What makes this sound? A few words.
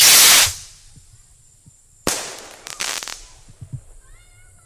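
bottle rocket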